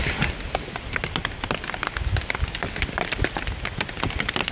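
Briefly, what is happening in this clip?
Small wood fire of split sticks crackling, with sharp, irregular pops throughout, over a low rumble of breeze.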